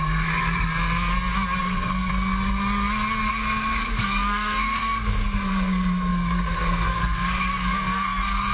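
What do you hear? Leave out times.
KZ2 shifter kart's 125cc two-stroke engine at racing speed, heard from on board, its pitch rising and falling again and again as the kart goes through the lap.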